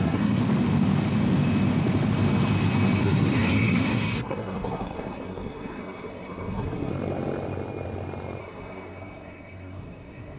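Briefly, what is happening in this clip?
Mil Mi-2 helicopter flying a display, its twin turboshaft engines giving a high whine over the rotor noise.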